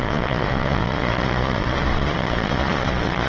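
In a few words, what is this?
stream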